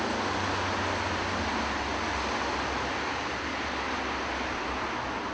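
Steady outdoor street noise: the low rumble of passing road traffic, which fades after about five seconds.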